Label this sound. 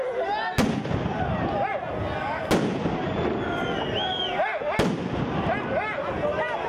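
fireworks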